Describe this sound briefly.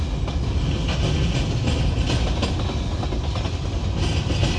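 A train rolling past at close range: steel wheels clicking and clattering over rail joints under a steady low rumble.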